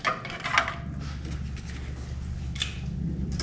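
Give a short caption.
Hand tools clicking and clinking against metal in a car's engine bay during spark plug work.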